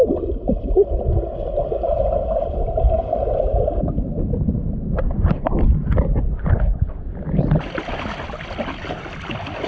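Underwater microphone sound of a dog wading through shallow sea water over sand: muffled sloshing and gurgling with scattered knocks. About seven and a half seconds in it switches abruptly to open-air sound of water splashing around a wading person's legs.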